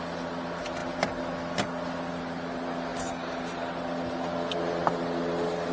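Steady hum of the Nissan Rogue running with its newly replaced cabin blower motor switched on, with a few light plastic clicks as the loose dash trim panel is handled.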